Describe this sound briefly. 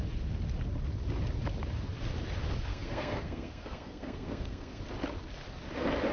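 Wind buffeting the microphone in a steady low rumble while riding downhill, with a snowboard's edge scraping over packed snow in about four swells during turns.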